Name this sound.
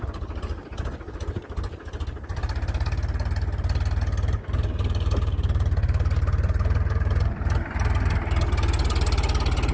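tractor engine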